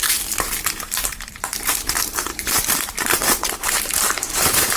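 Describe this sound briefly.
Cellophane shrink-wrap crinkling and crackling as it is pulled off a plastic CD jewel case, in many rapid, irregular crackles.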